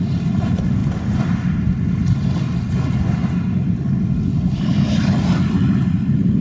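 Steady low rumble of boat engines over open water, mixed with wind buffeting the microphone and a light wash of water.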